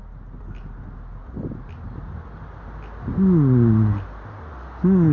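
Two long, low, moan-like vocal sounds about a second apart, each falling in pitch, over a low rumble of background noise.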